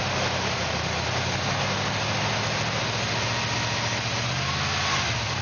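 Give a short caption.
Fuel-injected Ford 302 (5.0-litre) V8 from a 1994 Mustang idling steadily, heard from the open engine bay.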